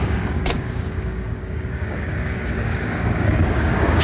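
Wind buffeting the microphone with a low rumble, broken by a sharp click about a second in. Near the end comes a short, loud burst of noise as the freshly caught sunfish goes into the water-filled plastic cooler.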